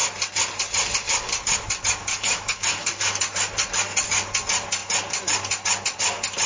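Motor-driven chaff cutter running: its belt-driven flywheel with cutting blades spins, giving a steady, even clacking about five times a second over the electric motor's hum.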